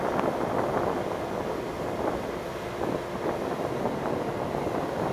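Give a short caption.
Ferry under way: a steady rumble of the boat's engine and wash.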